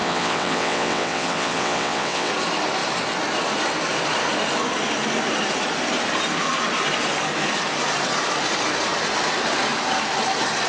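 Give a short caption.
ACE Trains 0 gauge electric model of a Gresley A4 Pacific locomotive running steadily along the track with its train, wheels rolling over the rails.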